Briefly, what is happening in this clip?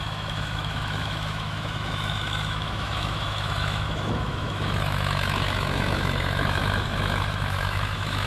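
Swaraj 744 FE tractor's three-cylinder diesel engine running steadily under load, pulling a trolley heavily laden with logs.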